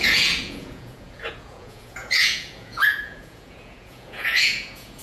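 Sulphur-crested cockatoo giving a series of short, harsh squawks, about one a second with short pauses between.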